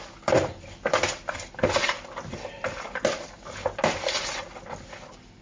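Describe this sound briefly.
A spoon knocking and scraping against the sides of a large mixing bowl as a salad dressed with mayonnaise is stirred.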